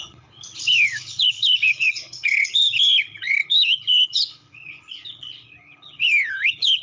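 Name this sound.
magpie-robin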